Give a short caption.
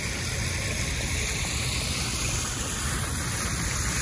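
Wind rumbling on a handheld phone's microphone over the steady wash of water falling in a tiered fountain.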